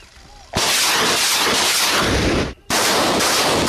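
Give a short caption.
Rockets firing in salvo from a truck-mounted multiple rocket launcher: a loud rushing blast with sharp repeated cracks.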